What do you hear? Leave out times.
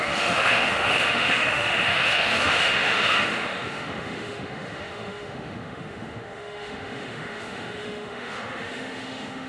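John Deere 9620RX four-track tractor's diesel engine working hard, pulling a 19-shank turbo chisel plow deep through the soil.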